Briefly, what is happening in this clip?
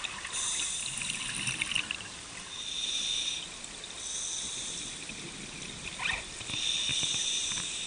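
Scuba divers breathing through their regulators underwater.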